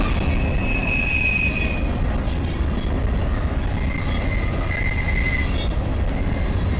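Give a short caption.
Freight train of covered hopper cars rolling past close by: a steady heavy rumble of steel wheels on rail.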